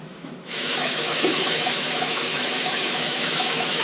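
Kitchen tap turned on suddenly about a second in, then water running steadily from it.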